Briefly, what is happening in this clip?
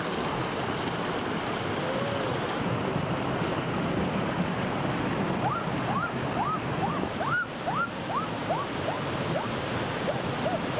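Steady rushing of water spilling over rocks in a small stream cascade.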